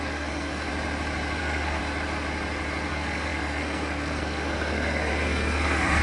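2011 Cummins ISC 8.3-litre inline-six diesel engine idling steadily. Near the end it gets louder and hissier as it is heard closer to the turbocharger.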